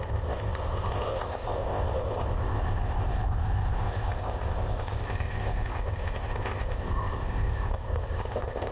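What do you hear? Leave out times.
Mountain bike rattling and clattering as it is ridden down stone steps and over cobblestones, heard through a handlebar-mounted camera: a dense, continuous run of knocks and rattles from the bike over the bumps, with a low rumble underneath.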